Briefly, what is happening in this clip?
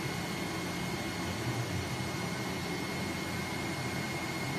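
AOKE DCH flatbed CNC knife-cutting plotter running while it whole-cuts 2 mm board: a steady machine noise with a constant high-pitched whine and a low rumble that swells now and then as the head moves.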